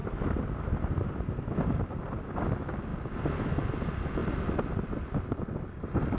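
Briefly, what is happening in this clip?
Wind buffeting the microphone of a moving motor scooter, a loud rough rumble with the ride's engine and road noise mixed in underneath.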